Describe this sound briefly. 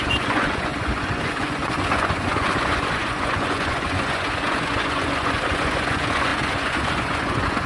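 Bajaj Pulsar NS125's 125 cc single-cylinder engine running hard at a steady high pitch, held wide open during a top-speed run, under heavy wind rush on the microphone.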